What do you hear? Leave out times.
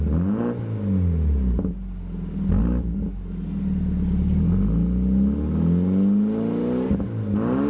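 BMW 428i's turbocharged four-cylinder engine blipped again and again through an aftermarket valved dual exhaust, each rev rising and falling in pitch with idle between. The exhaust valves are open in sport mode.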